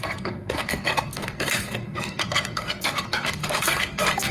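Stainless steel wire whisk beating raw chicken eggs in a mixing bowl: quick repeated clicking strokes of the wires against the bowl, stopping near the end.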